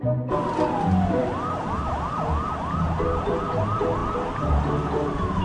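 Police car siren starting about half a second in: a falling wail, then a fast yelp of about three sweeps a second, then another falling wail near the end.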